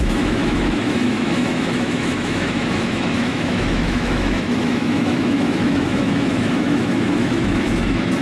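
Coal freight train of bogie hopper wagons rolling past, its wheels running on the rails in a steady rumble. The sound falls away near the end as the last wagon passes.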